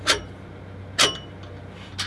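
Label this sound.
exhaust clamp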